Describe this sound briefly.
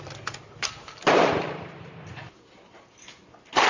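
Gunshots on a shooting range's firing line.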